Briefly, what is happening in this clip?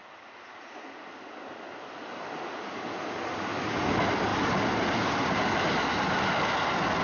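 Keikyu 1000-series electric train running past on the tracks, a dense rumble of wheels on rail.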